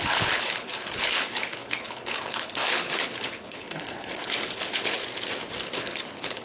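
Paper lining in a wooden mold crinkling and rustling as a wooden stick pushes and scrapes a lump of half-hardened melted polyethylene into it. The sound comes as irregular scrapes and crackles.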